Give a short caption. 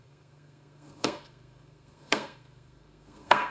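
Kitchen knife slicing a cucumber on a cutting board.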